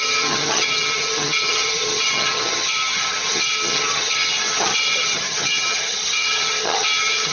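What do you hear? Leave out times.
2-8-0 steam locomotive Western Maryland 734 (ex-Lake Superior & Ishpeming No. 34) venting steam with a steady hiss. A faint steady tone comes and goes over it several times.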